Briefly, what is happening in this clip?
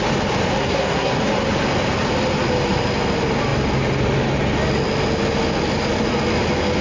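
Electric winch on the front of a mud-covered off-road 4x4 whining under load as it hauls the vehicle up a muddy slope, over the vehicle's running engine. The whine holds a steady pitch that wavers slightly.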